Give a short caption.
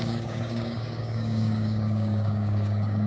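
Heavy truck's diesel engine running, its pitch rising and falling with the throttle.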